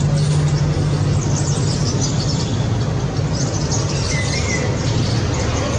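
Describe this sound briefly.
A flock of rosy starlings chattering continuously, a dense stream of rapid high-pitched chirps and squeaks. A steady low hum runs underneath.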